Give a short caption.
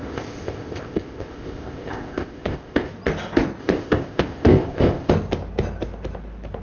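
Hands patting and pressing bread dough out into a round fluted metal baking tin on a steel worktable.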